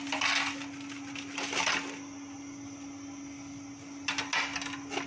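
Kitchen sounds: a few light clicks and knocks of utensils or dishes, about half a second in, near two seconds and twice in quick succession past four seconds, over a steady low hum and a faint hiss of hot oil still sizzling in the karahi.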